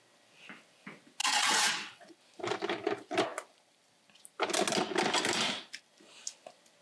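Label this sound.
objects clattering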